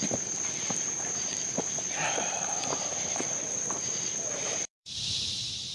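Wood campfire crackling: scattered sharp pops and snaps over a faint steady high tone. About five seconds in it cuts out briefly and gives way to a faint steady high hiss of woodland ambience.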